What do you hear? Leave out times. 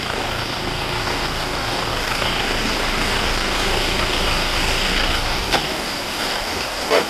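A motor vehicle's engine idling.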